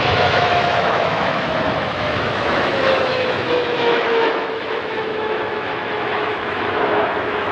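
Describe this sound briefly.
Boeing 777-300ER's GE90 turbofan engines on a landing approach, passing close by.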